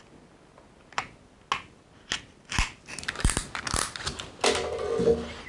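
Small scissors snipping at packaging tape: a run of sharp, separate clicks, with a short rustle about three-quarters through.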